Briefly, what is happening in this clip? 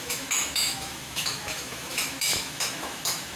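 Light clinks and taps of kitchenware, a scattered series of short sharp strikes, about fifteen in all.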